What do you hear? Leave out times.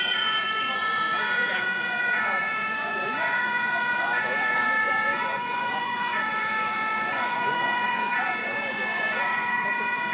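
Emergency vehicle sirens sounding.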